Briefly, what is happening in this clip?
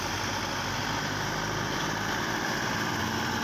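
Diesel farm tractor engines running under load, pulling a trolley heaped with sand through soft ground; the engine sound shifts abruptly a couple of times.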